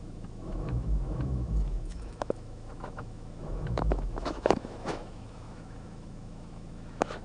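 Rustling and bumping from someone moving about in a car's driver's seat, with a few sharp clicks, the loudest about four and a half seconds in.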